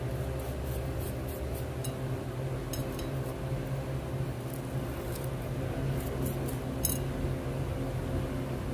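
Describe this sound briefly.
A small brush scrubbing gold jewelry in a bowl of soapy water: faint scratchy clicks.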